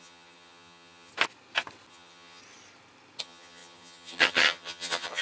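Handling clicks and taps on a small plastic gas-sensor cell: a few sharp separate clicks, then a rapid run of them in the second half.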